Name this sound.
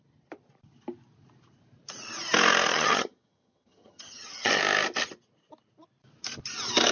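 impact driver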